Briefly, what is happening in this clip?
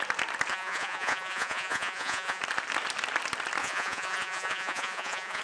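Audience applauding.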